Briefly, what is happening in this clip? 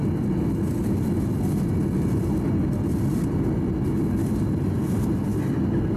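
Steady low cabin drone of a Boeing 737-800 on final approach with flaps extended: engine noise and rushing airflow heard from inside the cabin.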